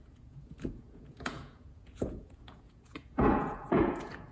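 Tarot deck being cut by hand, the card stacks knocked and set down on a cloth-covered table: a few light taps, then two louder knocks about half a second apart near the end.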